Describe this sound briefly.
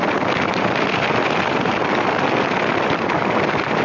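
Steady rushing wind on the microphone mixed with the road noise of a moving vehicle.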